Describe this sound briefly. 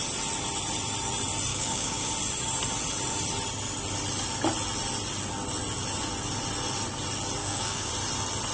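Ultrasonic cleaning bath and small water-circulation pump running together: a steady high hiss with a low hum beneath it.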